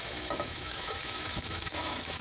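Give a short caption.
Sliced onion sizzling in olive oil in a nonstick frying pan, with a steady hiss and scattered crackles, while a spatula stirs and scrapes it around the pan.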